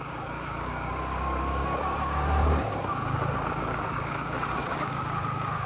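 Motorcycle engine running while riding on a rough off-road track, with scattered small rattling clicks. A deep rumble swells for a couple of seconds and cuts off about halfway through.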